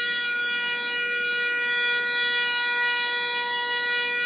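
Diesel-hydraulic locomotive's horn giving one long, steady blast on a single note.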